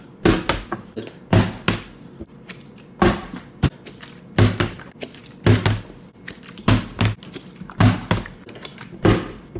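A plastic water bottle flipped again and again onto a table: about eight thunks a second or so apart, each followed by a smaller knock or two as the bottle bounces or topples. The last one leaves it standing upright.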